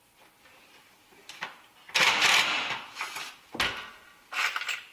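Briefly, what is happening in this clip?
Power drill driving pocket-hole screws into a 2x4 bed frame, in several short runs.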